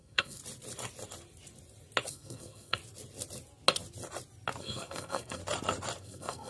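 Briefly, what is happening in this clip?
A stone muller is being scraped back and forth over a ridged stone grinding slab (sil-batta), grinding green chillies, coriander and garlic leaves into a fine wet chutney paste. The grinding is a continuous gritty rasp, broken now and then by sharp knocks of stone on stone.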